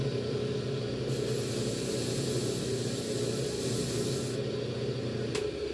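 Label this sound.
bench grinder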